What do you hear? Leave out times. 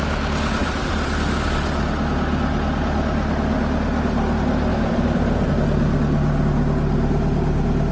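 Bobcat 863 skid steer's diesel engine running at a steady speed.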